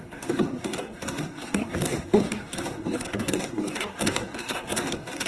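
Hand smoothing plane with a freshly sharpened blade, worked in repeated strokes along the rough edge of a hard maple board. It makes a rapid, uneven rasping made of many small ticks as it takes shavings.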